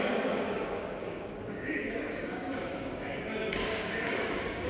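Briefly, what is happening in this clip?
Badminton rackets striking a shuttlecock during a doubles rally.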